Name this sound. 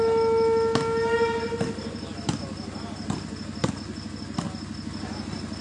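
horn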